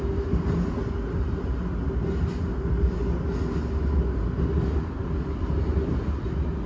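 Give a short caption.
Osaka Metro 30000 series subway train running along the line: a steady low rumble of wheels on rail with a constant mid-pitched hum.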